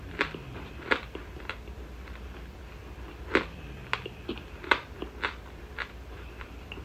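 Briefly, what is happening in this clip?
Close-miked chewing of cornstarch chunks and powder.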